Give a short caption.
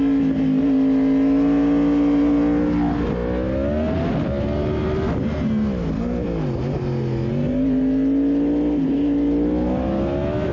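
Sport motorcycle engine running hard through the bends, its pitch rising and falling repeatedly as the rider accelerates, shifts and rolls off the throttle.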